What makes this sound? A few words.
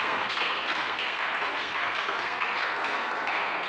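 applause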